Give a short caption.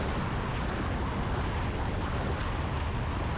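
An engine running steadily and loudly without a break, with a dense rushing noise over its low hum.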